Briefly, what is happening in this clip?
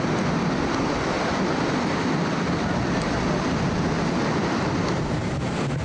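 Ocean surf rushing and churning through a narrow rocky channel between sea stacks, a steady dense wash of water noise with wind on the microphone.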